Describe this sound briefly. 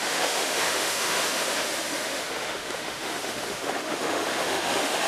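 A snowboard sliding and scraping over snow, a rushing hiss that swells and fades.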